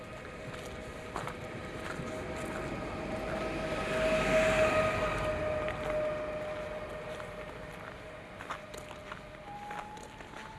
Arriving to Leszczyny by train.
binaural recording with Soundman OKM + Sony D100
sound posted by Katarzyna Trzeciak
województwo śląskie, Polska